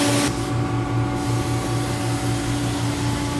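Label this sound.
machinery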